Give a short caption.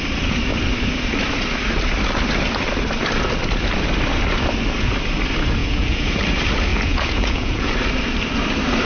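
Mountain bike rolling fast over dirt singletrack: steady wind buffeting the microphone and tyre roar, with the bike's frame and chain rattling.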